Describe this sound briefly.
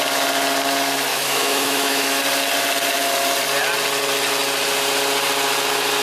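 Handheld electric disc sander running steadily as it sands the curved plywood edge of a round window frame.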